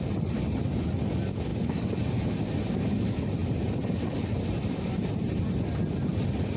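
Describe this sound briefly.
Steady rumble of a passenger train running along the track, heard from on board a coach.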